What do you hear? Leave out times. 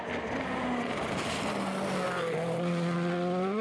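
Ford Fiesta WRC rally car's turbocharged 1.6-litre four-cylinder engine revving hard on a series of flat-out passes, its pitch climbing and dropping again and again through gear changes.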